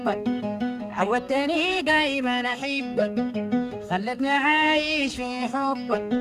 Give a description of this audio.
On Tuti island (Djazira Tuti)i recorded taxi driver and singer Abdellatief Ahmad Idriss.